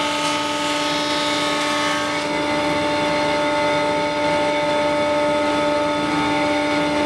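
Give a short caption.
Felder Hammer K3 sliding table saw running with a Felder dado cutter head, a steady pitched whine.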